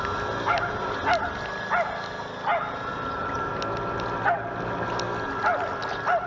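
Short, high yelps falling in pitch, about eight at irregular intervals, typical of a small dog yipping, over the steady whine of the model lifeboat's motor.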